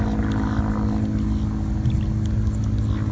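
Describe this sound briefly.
Steady low motor hum, with a fast, high-pitched pulsing trill running over it.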